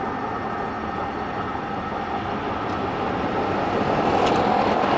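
Electric-converted 2003 Chevrolet Silverado pickup driving at highway speed, heard from inside the cab: steady road and wind noise with no combustion engine running, growing louder about four seconds in.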